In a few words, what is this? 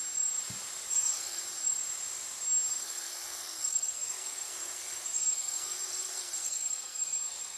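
brushless motor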